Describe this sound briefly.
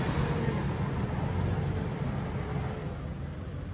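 Toyota Land Cruiser VX's engine working hard under load as the 4x4 climbs a steep sandy slope.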